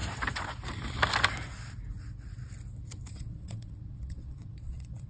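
Light handling noises of rolls of washi tape and a paper notebook page: a few short scrapes and rustles in the first two seconds, then only faint ticks.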